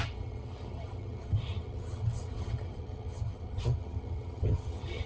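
Soft irregular thumps and knocks on a wooden counter as hands work ropes of gnocchi dough and a knife is set to them, about six in all; the loudest come about three-quarters of half a second in and near the end.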